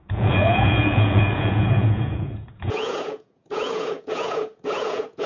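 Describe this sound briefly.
Corded power drill driving a 64 mm holesaw through a softwood board, its motor running under load while the saw teeth cut a ring. It comes in several stretches.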